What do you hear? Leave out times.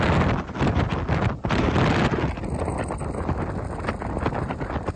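Strong wind buffeting the microphone on the open deck of an icebreaker moving through drift ice, rising and falling in gusts, with the ship's running noise beneath it.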